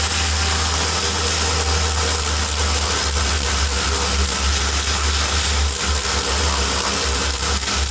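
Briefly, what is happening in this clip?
Flexible-shaft rotary tool running steadily, its 80-grit abrasive tape on a felt mandrel grinding inside the port of a cast-iron classic Mini A-series cylinder head to blend the casting and grinding marks. A steady low motor hum under a continuous hissing scuff of abrasive on metal.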